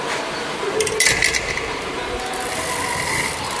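A short metallic rattle of clicks and knocks about a second in, with a brief ringing note, from a steel chain-and-sprocket side-stand mechanism model. Steady background noise runs under it.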